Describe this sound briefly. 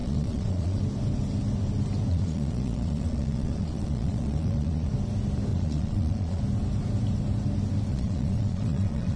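Steady low mechanical rumble with a constant hum, engine-like background noise.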